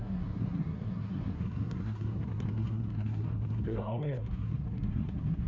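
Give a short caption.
1965 Mercury Montclair's 390 V8 running steadily soon after a cold start, its exhaust sounding rough through worn mufflers.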